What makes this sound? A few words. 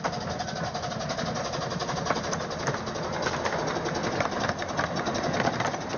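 steam train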